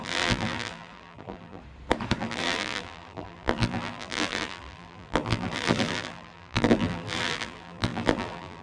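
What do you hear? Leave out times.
A consumer fireworks finale.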